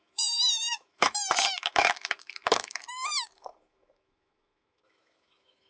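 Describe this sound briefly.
Car tyre rolling slowly over small plastic drink bottles full of liquid: the plastic crackles and crunches as it gives way and the liquid squirts out, in two spells over a low rumble.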